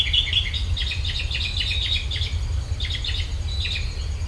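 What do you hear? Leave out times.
Several songbirds singing at once.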